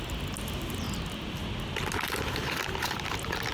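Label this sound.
candy wrapper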